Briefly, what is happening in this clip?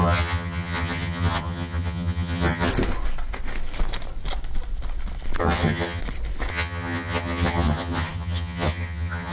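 Close-up crinkling and rubbing of a disposable glove as a gloved hand works over a pimple-popping practice pad, in a run of irregular crackles.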